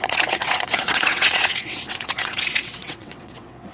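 The foil wrapper of a Magic: The Gathering booster pack crinkling as the stack of cards is pulled out of it. It is a dense crackly rustle that stops about three seconds in.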